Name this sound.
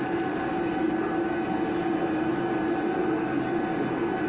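CNC mill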